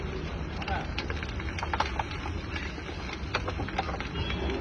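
Gas burner under a wok running with a steady low roar, with scattered sharp metal clinks as spices are spooned from steel bowls onto the rice.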